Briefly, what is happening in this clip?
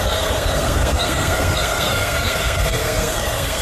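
Small handheld craft heat gun running steadily, a fan hiss with a steady motor whine, as it is played over fabric flower petals to melt them.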